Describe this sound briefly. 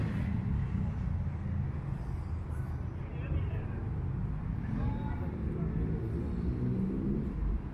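City street ambience: steady traffic noise from cars on a busy avenue, with passers-by talking indistinctly.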